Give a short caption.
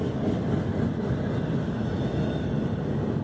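Freight cars of a long mixed train rolling past at close range, a steady rumble of steel wheels on the rails as autoracks, intermodal well cars and boxcars go by.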